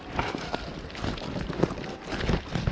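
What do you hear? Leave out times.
Running footsteps thudding unevenly, with kit and clothing rustling.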